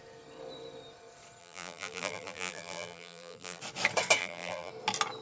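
Hands pulling apart a cut jackfruit: the fibrous flesh and rags tearing and rustling in short, scratchy clusters about one and a half, three and a half and four and a half seconds in.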